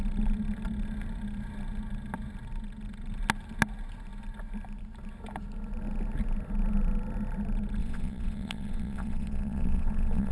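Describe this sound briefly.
Steady low rumble of a camera moving along a wet, branch-strewn path, with many scattered sharp clicks and knocks.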